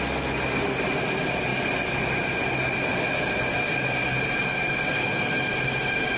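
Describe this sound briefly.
Delhi Metro train running at speed: a steady rumble under a high whine made of several held tones.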